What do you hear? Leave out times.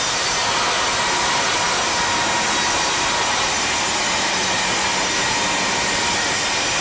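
A Bosch PKS 54 CE corded circular saw cuts a PVC-coated panel, running loud and steady.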